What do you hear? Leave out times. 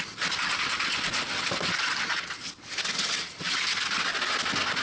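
Stainless steel scouring pad scrubbed back and forth over a wet metal sign in a plastic tray.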